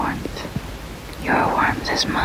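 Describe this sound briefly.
A woman whispering in two short phrases with a pause between.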